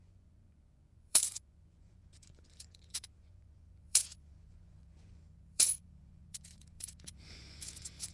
Sound effects > Objects / House appliances
Coin noises recorded using the Zoom H2 Handy recorder under a blanket to avoid reverb as much as possible. Sorry for the breathing noises, it's hot under a blanket.